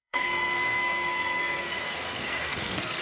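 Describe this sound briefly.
Inside the cabin of a UH-60 Black Hawk helicopter in flight with the door open: a steady rushing noise of rotors and engines with a constant high whine.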